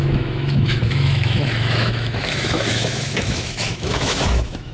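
Plastic bags rustling and objects knocking as luggage and a desktop computer case are shoved and rearranged in a car's packed cargo area, with a heavy thump about four and a half seconds in. A low steady hum runs underneath and fades about halfway through.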